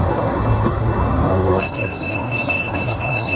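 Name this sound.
thermometer alarm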